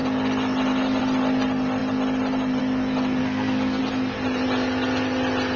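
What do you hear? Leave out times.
Off-road vehicle engine running at steady high revs while driving through muddy floodwater.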